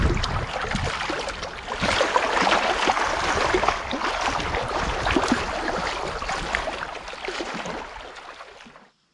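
Choppy lake water splashing and lapping in strong wind, with wind buffeting the microphone at first. The splashing fades and then cuts off near the end.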